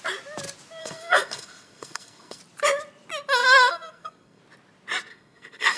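A woman sobbing: sharp gasping breaths and a quavering, whimpering cry about halfway through.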